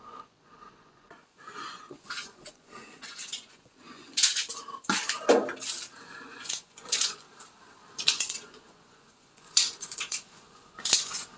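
Scattered metallic clinks and rattles at irregular intervals, like metal things knocked and handled.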